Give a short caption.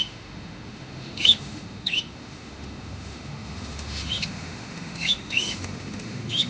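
Budgerigars chirping.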